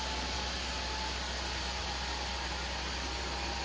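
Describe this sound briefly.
Carpet hot-water extraction (steam cleaning) tool running over carpet: a steady rushing hiss of vacuum suction through the tool and hose.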